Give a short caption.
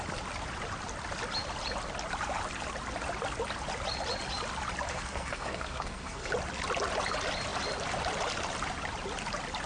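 River water flowing and trickling.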